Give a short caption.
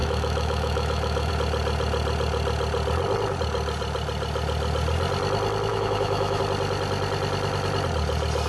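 2017 Ford Ranger's 3.2-litre five-cylinder turbodiesel idling steadily in an engine test.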